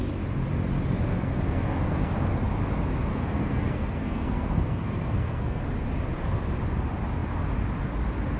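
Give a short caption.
Steady traffic noise from a busy multi-lane city avenue.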